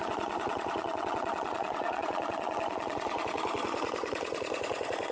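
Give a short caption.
Single-cylinder diesel engine driving an irrigation water pump, running at a steady speed with an even, rapid chugging beat while it pumps water out of a pond.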